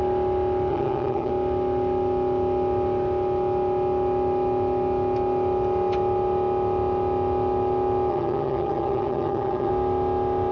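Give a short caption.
Airbus A350's Rolls-Royce Trent XWB turbofan heard from inside the cabin during climb-out after takeoff: a steady engine drone with a few held humming tones over a low rumble.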